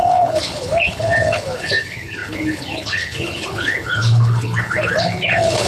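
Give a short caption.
Birds calling in an aviary.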